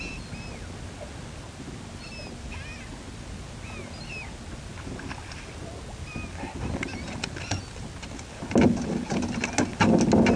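Gulls calling overhead, faint and on and off. From about six and a half seconds in comes a run of clicks, then a sharp knock and a louder spell of thumping and rattling near the end as a hooked speckled trout is brought aboard the skiff.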